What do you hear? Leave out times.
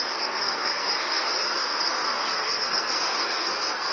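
Steady chorus of insects, a shrill, finely pulsing high trill over a soft hiss.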